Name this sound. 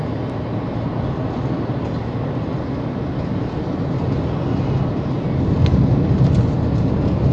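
car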